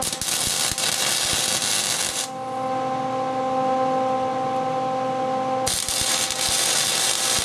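MIG welder laying two short rosette plug welds that join a steel sleeve to an AK rifle barrel through its holes. Each weld is a burst of crackling about two seconds long, the first starting just after the start and the second near the end, over a steady hum.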